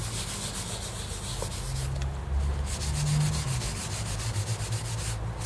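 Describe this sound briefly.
Rubbing and scuffing as the plastic case of a handheld oscilloscope is handled and turned over in the hands close to the microphone, over a steady low rumble.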